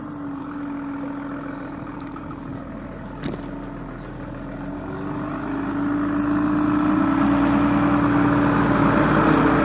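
A box lorry's engine running steadily at close range, growing louder from about halfway as the lorry draws alongside. A single sharp click about three seconds in.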